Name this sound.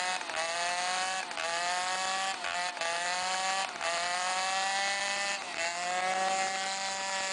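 model engine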